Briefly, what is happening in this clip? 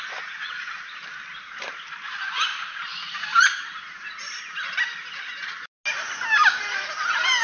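Noisy friarbirds calling, many birds at once, in a chorus of short calls that sweep up and down in pitch.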